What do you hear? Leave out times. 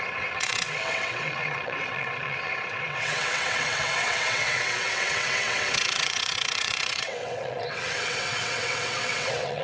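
Electric gear motors of a remote-control model excavator whining and grinding as its boom, arm and bucket move. The whine changes several times as one movement stops and another starts.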